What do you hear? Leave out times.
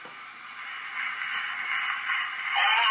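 A wind-up cylinder phonograph being set going.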